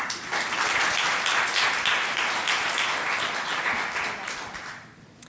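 Audience applauding, many hands clapping together; it starts almost at once and fades out near the end.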